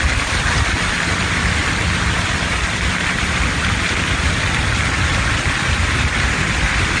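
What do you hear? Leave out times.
Water fountain splashing, a steady patter of falling water.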